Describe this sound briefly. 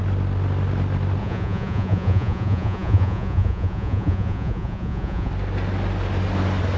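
Vintage AMC box fan running: a steady low motor hum under a loud rush of moving air.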